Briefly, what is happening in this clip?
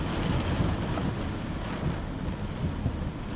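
Heavy rain and wind lashing a car, heard from inside the cabin.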